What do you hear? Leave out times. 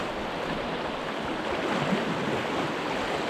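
White water rushing and splashing around a kayak as it runs down a shallow, rocky river rapid.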